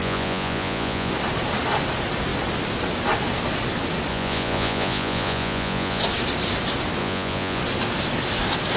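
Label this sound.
paintbrush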